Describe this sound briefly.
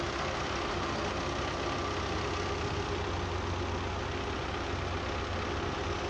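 Diesel farm tractor engines running steadily.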